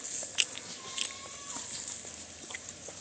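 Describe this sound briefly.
Puri dough deep-frying in hot oil in an iron kadai.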